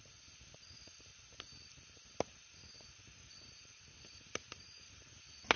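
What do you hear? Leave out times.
A wood fire crackling in a steel fire pit, with a few sharp pops.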